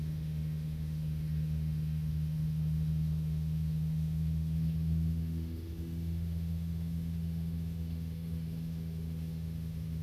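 A steady low drone of a distant engine, with a brief dip and shift in its tone about halfway through.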